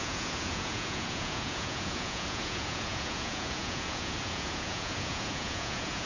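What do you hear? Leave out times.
Waterfall whitewater rushing over rock close by: a loud, steady, even rush.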